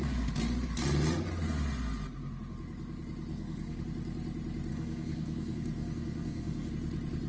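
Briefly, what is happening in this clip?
Turbocharged Honda K20 four-cylinder engine running just after start-up.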